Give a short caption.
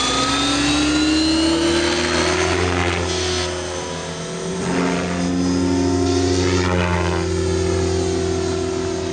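Align T-Rex 600E electric RC helicopter in flight.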